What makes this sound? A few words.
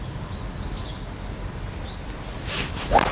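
golf shot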